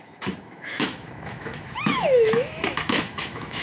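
A small rubber toy basketball bouncing on a concrete driveway, two sharp knocks in the first second and a few more near the end. A child's voice is heard about two seconds in, and laughter begins just before the end.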